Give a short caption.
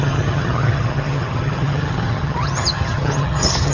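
A steady low rumble, like a running engine or distant traffic.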